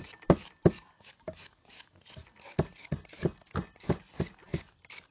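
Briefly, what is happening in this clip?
Crinkle-cut hand slicer cutting crisp slices off a raw white root vegetable.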